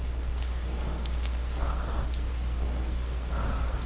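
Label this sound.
computer mouse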